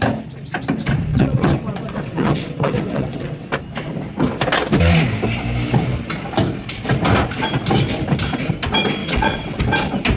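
Repeated hammer blows on the sheet steel of a Hino truck cab: a string of sharp metallic knocks, a few of them ringing briefly, with people talking in the background.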